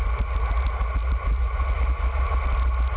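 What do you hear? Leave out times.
Steady wind rumble on the microphone of a handlebar-mounted camera as a road bike descends at speed.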